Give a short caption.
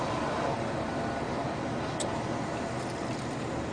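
Steady din of stone-crushing plant machinery: a continuous mechanical rumble with a faint steady whine.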